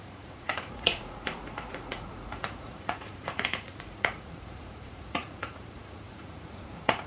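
Metal spoon clicking and tapping against a glass bowl and a plastic ice cube tray while scooping blended green seasoning into the tray's cubes: irregular light clicks, with a sharper one about half a second in and two near the end.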